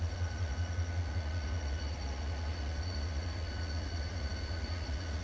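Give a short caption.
Diesel locomotive hauling a long train of cars on approach.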